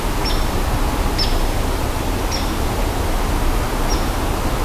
Captured along nature trail overlooking a meadow. Gunshot at 2:26. Recorded with a Tascam DR-40 Lenear PCM Recorder.
WI, USA, January 2019